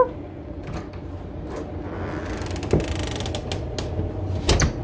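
A cat meows once, briefly, right at the start. Then a door latch and handle rattle for about a second and click, and a sharp clack comes near the end as the door is opened.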